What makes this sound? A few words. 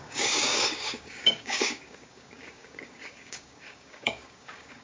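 noodle slurping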